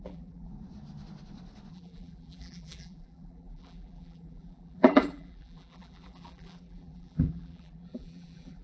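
A cloth rag rubbing and scraping over small metal tool parts as they are wiped clean. There is a sharp metallic click about four and a half seconds in and a softer knock about two seconds later as the parts are handled.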